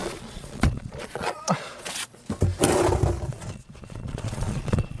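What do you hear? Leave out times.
A goat handled at close range: a string of knocks and rustles as it brushes and shifts against the man and the camera.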